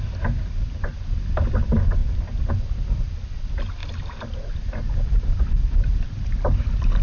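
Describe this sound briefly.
Wind on the microphone and choppy water around a sit-on-top kayak, a steady low rumble.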